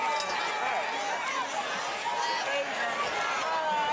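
Spectators shouting and calling out over one another, many voices at once at a steady level.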